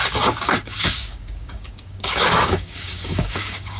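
Paper rustling as a hardcover book is opened and its first pages are turned, with the loudest rustle about two and a half seconds in.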